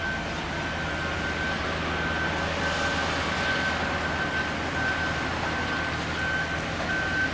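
A heavy construction machine's reversing alarm beeping at an even pace, about three beeps every two seconds, over diesel engines running.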